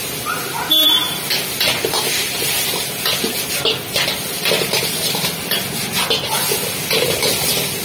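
Metal ladle and spatula scraping and clanking against an iron wok as noodles are stir-fried, with a louder clang about half a second in, over the sizzle of the frying noodles.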